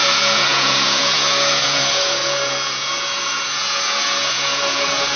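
Align T-Rex 250 electric RC helicopter in flight: the steady whine of its electric motor and spinning rotor blades, the pitch dipping briefly near the end.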